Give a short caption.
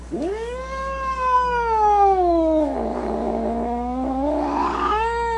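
A cat calling in long, drawn-out cries that rise and fall in pitch.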